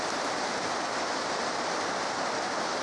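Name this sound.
river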